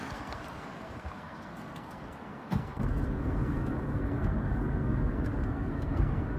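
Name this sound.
car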